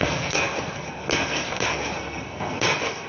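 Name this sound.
fireworks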